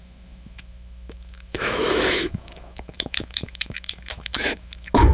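A quiet draw on a disposable vape, a short breath about one and a half seconds in, then a run of wet mouth clicks close to the microphone. About five seconds in comes a long exhale of vapour blowing onto the microphone, the loudest sound here.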